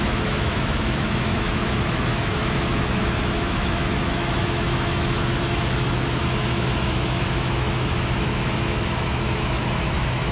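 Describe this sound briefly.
Claas Lexion 430 combine harvester's engine and threshing machinery running steadily under load while harvesting rapeseed: a constant mechanical hum over a dense hiss.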